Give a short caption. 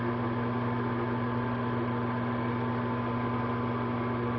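Metal lathe running steadily at speed, a constant motor and gear hum with a steady whine, while single-point threading a brass bolt.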